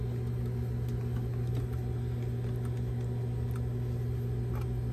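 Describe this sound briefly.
Electric sewing machine running steadily at an even speed while stitching a seam, with a few faint clicks from fabric handling.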